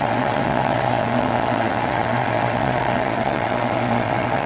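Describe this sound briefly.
A kitchen appliance's motor and fan running, a steady hum with an even whoosh that does not change.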